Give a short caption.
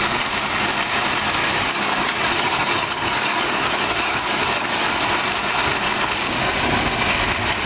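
Maize thresher running steadily: a loud, even mechanical noise that does not change.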